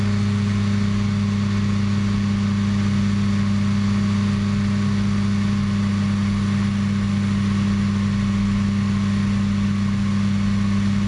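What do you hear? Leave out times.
Microlight trike's engine and pusher propeller running at steady climb power, a loud continuous drone.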